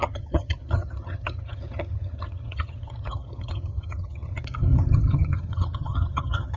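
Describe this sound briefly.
Close-miked chewing and wet mouth clicks as a person eats rice and sambal with her fingers.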